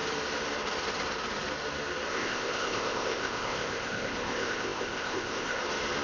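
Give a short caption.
A rider circling the vertical wooden wall of a Wall of Death drome, wheels rumbling steadily and loudly over the planks with the drome resounding.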